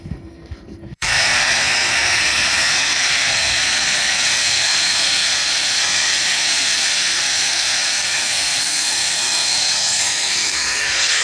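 Snowmaking guns blasting water and compressed air: a loud, steady hiss that cuts in suddenly about a second in.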